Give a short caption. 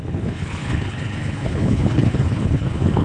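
Motorcycle engine running while riding, heard from the moving bike with wind rushing over the microphone.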